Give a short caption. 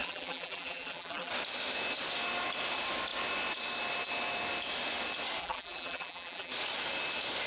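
Automated armature (motor rotor) assembly line machinery running: a steady, loud hiss with brief steady tones that come and go, and scattered clicks and knocks.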